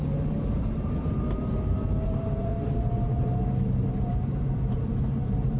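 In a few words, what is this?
bus engine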